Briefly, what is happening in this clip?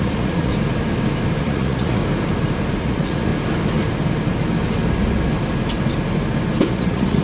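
Inside a 2005/06 Nova LFS city bus under way: the steady hum of its engine and drivetrain over road noise.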